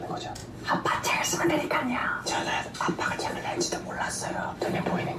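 Young men whispering to each other in Korean, quiet and broken by short pauses.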